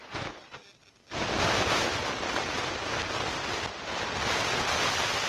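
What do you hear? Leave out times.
Rustling hiss of a phone's microphone being rubbed and handled, coming in stretches.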